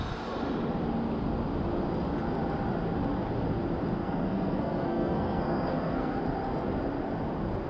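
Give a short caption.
Steady rumble of wind and road noise on the microphone of a camera riding on a moving bicycle, with passing traffic mixed in.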